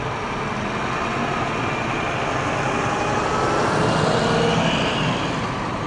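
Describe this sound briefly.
Diesel garbage trucks running as they pull out in convoy.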